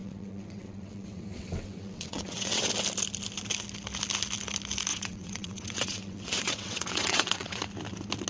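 Plastic food packaging crinkling and rustling in the hands, in irregular bursts from about two seconds in until near the end. A steady low hum runs underneath.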